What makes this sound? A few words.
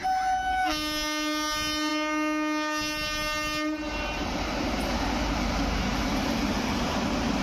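freight train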